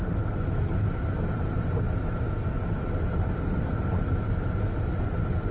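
Steady low rumble of a vehicle engine running at low speed, creeping along.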